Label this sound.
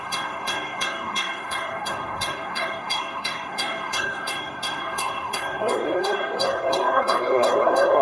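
train horn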